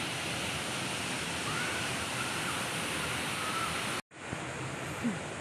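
Steady rushing of a waterfall, which cuts off abruptly about four seconds in and gives way to a quieter, duller steady hiss.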